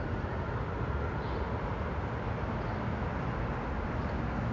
Pl. Popocatépetl, Hipódromo, Cuauhtémoc, Ciudad de México, CDMX, Mexiko - Soundsignature Pipe
A mobile street vendor with a potato grill using the hot air from his mobile oven to power his sound signature.
27 April